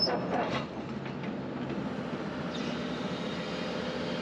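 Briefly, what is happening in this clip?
2004 Daewoo SL225LC-V excavator's mechanical diesel engine running under load while the machine is worked, with a steady clatter of metal clanks and creaks from the moving undercarriage and upper structure.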